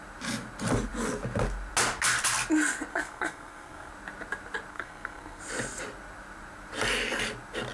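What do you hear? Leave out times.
Small plastic devices being pushed about and off a wooden tabletop by a cat's paw: sliding scrapes and clattering knocks, in two bursts of sharp clicks.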